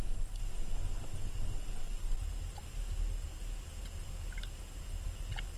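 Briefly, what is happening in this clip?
Underwater ambience.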